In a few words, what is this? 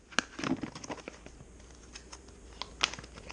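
plastic bag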